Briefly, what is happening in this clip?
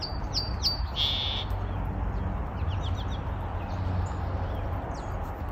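Wild songbirds chirping and singing.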